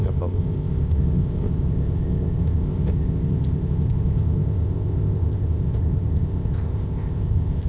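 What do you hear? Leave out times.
Steady low drone of a car's engine and tyres heard from inside the cabin while driving at a constant cruising speed.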